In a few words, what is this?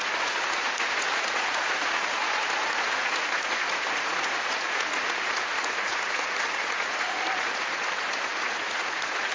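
audience applause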